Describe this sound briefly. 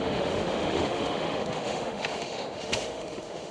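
Downhill mountain bike ridden fast on a dirt and rock trail, heard from a helmet camera: a steady rush of wind on the microphone with tyre noise, and scattered clicks and rattles from the bike over rough ground.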